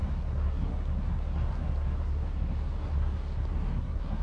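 Canal tour boat's engine running steadily under way, a low even drone.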